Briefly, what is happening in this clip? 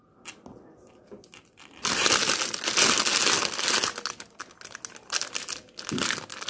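A clear plastic bag of salad greens being handled, crinkling loudly in long bouts as leaves are pulled out of it.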